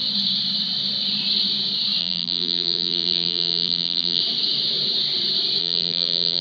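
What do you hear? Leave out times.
Water from a three-tier indoor foam fountain splashing down its tiers into the basin: a steady high-pitched hiss with a low rumbling underneath.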